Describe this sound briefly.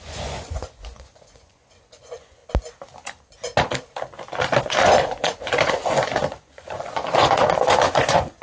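Plastic Whimzees dog-treat bag crinkling and rustling in irregular bursts as a small dog noses and paws at it, trying to get it open.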